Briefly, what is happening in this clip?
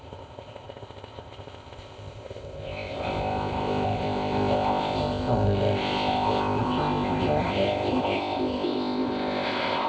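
Paramotor's two-stroke engine running at high throttle.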